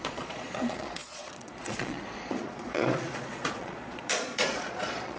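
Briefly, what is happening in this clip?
Wires being handled and pulled into place: irregular rustling and rubbing of cables and plastic hose, with a few sharp knocks.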